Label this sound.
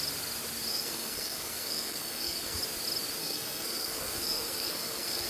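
cricket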